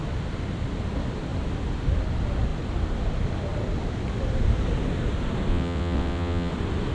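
Steady rush of falling water from Nachi Falls, a tall waterfall, mixed with heavy rain.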